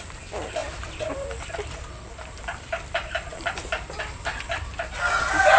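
A rooster crows loudly about five seconds in, the loudest sound here, after a stretch of faint clucking and soft short clicks.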